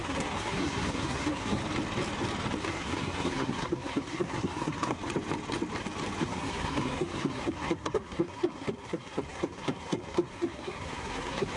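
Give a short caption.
Homemade jaw crusher running and crushing chunks of concrete.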